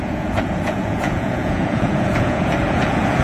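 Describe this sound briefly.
Indian Railways electric locomotive and passenger coaches approaching and passing close by. The rumble grows steadily louder.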